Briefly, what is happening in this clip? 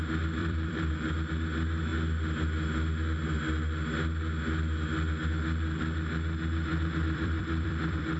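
Quadcopter's electric motors and propellers running in flight, heard from its onboard camera: a loud, steady hum of several tones at once.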